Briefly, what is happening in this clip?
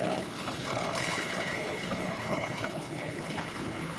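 1907 Hofherr & Schranz portable steam engine running, its flywheel turning, with a regular light clicking from its works.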